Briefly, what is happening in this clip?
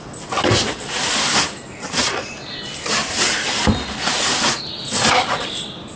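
Cleaning sounds: a long run of irregular brushing and rustling strokes.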